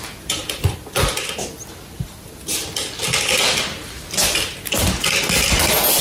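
Kitten biting and pawing at a felt gift bag tied to a wire playpen: scattered light knocks and rattles of the pen bars, turning to denser scratching and rustling about two and a half seconds in.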